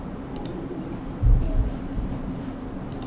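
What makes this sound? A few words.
computer mouse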